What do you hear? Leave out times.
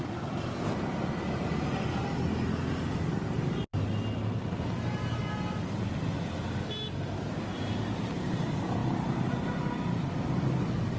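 Road traffic on a wet street: cars, auto-rickshaws and motorbikes running, with short vehicle horn toots now and then.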